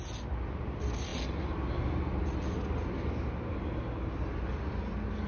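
Felt-tip marker scratching over the rough sawn surface of a hard Douglas fir log in a series of short strokes, about one a second, over a steady low background rumble.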